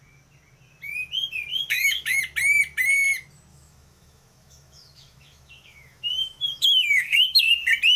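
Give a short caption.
Orange-headed thrush singing.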